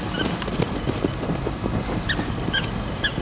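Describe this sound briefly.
A dog's squeaky toy squeaking in short bursts as a borzoi bites down on it, about ten high squeaks in small clusters of two or three.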